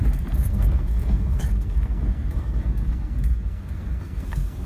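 Vehicle driving over a rough dirt and snow trail, heard from inside the cab: a steady low rumble of engine and tyres with a few small knocks and clicks.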